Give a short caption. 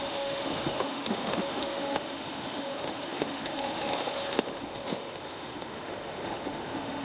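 A steady mechanical hum and whine heard underwater, its higher whine slowly rising and falling, with scattered short clicks and knocks throughout.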